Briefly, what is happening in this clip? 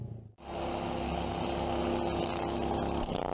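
Kawasaki KLT 110 three-wheeler's small single-cylinder four-stroke engine, revving up and dropping back again and again as it is ridden.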